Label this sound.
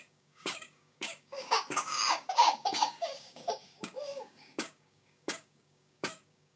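child laughter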